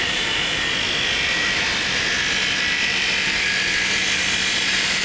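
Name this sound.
cicadas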